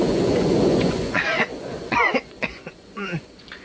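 A man coughing and clearing his throat in several short, rough bursts. A heavy rumbling noise that fills the start dies away about a second in, just before the coughing begins.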